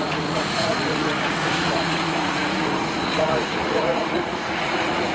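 Engines of junior saloon autograss cars racing on a dirt track, one engine's note climbing steadily as it accelerates away down the straight.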